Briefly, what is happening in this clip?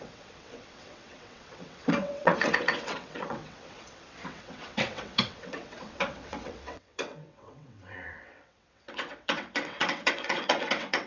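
Irregular clicks, taps and knocks of hands working the metal and plastic parts of a small 9-inch band saw: the blade guard and the lower wheel.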